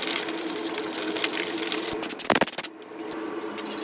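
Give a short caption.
An angle grinder with a cutting disc slices through thin steel sheet.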